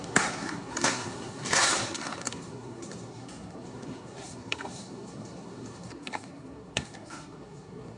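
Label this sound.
snack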